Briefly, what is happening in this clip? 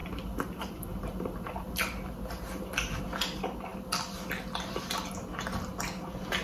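Close-up chewing and biting of baked chicken drumstick meat: faint, irregular wet mouth clicks and smacks, a few of them sharper.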